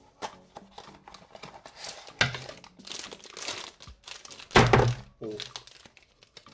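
Cardboard blind box being opened and its crinkly printed wrapper pulled out and handled, a run of irregular crinkling and rustling with the loudest burst and a dull thunk about four and a half seconds in.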